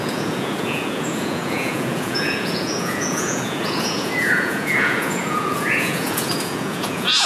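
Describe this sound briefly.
Male satin bowerbird calling at his bower as a female arrives.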